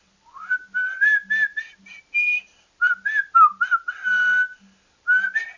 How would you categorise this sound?
Sound effects > Human sounds and actions